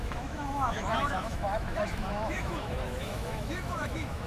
Cl., Medellín, Antioquia, Colombia - Cancha de fútbol Universidad de Medellín
Partido de fútbol (con momento de descanso en medio) en un día soleado, con poco público, sin que estén llenas las gradas.
Sonido tónico: Conversación, gritos, pasos corriendo.
Señal sonora: Pito del árbitro, gritos más duros al haber posibilidad de gol.
Tatiana Flórez Ríos - Tatiana Martínez Ospino - Vanessa Zapata Zapata